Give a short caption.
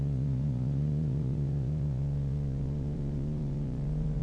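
Steady electrical hum and buzz with a faint hiss underneath, unchanging throughout: the sound track of a blank stretch of videotape.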